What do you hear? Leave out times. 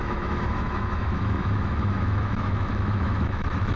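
Go-kart engine running hard under the onboard camera, with a rush of wind and track noise, its pitch rising and falling gently with speed through the corners.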